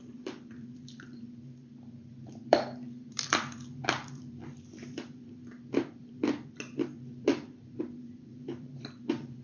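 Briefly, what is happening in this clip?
Close-up biting and chewing of a dry white chunk of Belgorod edible chalk.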